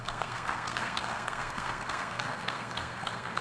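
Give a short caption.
Audience of delegates applauding.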